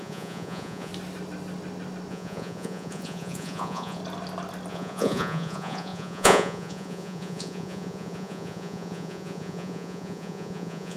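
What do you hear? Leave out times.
Water running from the tap of a bottled-water dispenser into a plastic cup.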